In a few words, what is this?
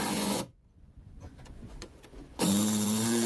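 drill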